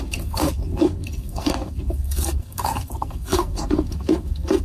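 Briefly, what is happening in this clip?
Close-miked bites and chewing of a slab of dry edible clay spread with wet clay paste.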